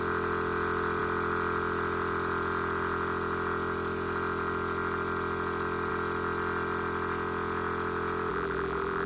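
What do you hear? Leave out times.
Piston air compressor running steadily, with the hiss of spray guns painting.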